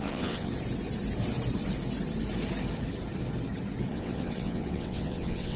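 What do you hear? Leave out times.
Small tabletop drum coffee roaster running: a steady rush from its blower and gas burner.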